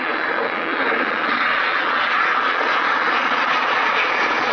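Twin jet engines of a Boeing 767 airliner running at high power on the runway: a steady, loud rushing noise with a faint high whine in it.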